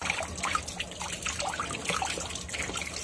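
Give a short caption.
Tap water running and splashing over a tilapia held in the hand as it is rinsed clean.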